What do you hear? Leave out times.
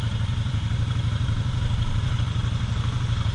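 Cruiser motorcycle's engine running at low road speed, a steady low rumble.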